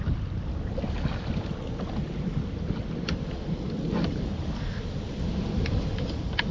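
Wind buffeting the microphone in a low rumble, with a few scattered light clicks and taps from hands handling a caught red drum and its lure on a plastic kayak.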